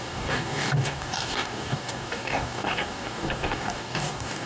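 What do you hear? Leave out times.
Handling noise at a desk: scattered small clicks and taps as a Fluke multimeter's rotary selector dial is turned and the meter is handled, setting it up to measure a capacitor.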